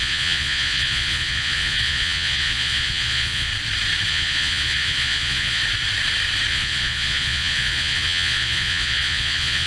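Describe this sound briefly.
A motorcycle cruising at steady highway speed, heard from a camera mounted on the bike: a constant rush of wind and road noise over the engine's low, even running.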